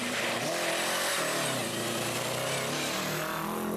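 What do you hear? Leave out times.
Historic rally car's engine revving hard, its pitch rising and falling several times.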